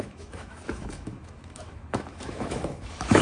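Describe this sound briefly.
Cardboard product boxes being handled in and lifted out of a cardboard shipping carton: irregular knocks, scrapes and rustles of cardboard.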